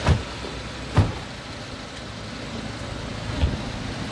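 Steady low rumble of an idling vehicle engine, with two sharp thumps in the first second and a softer one near the end.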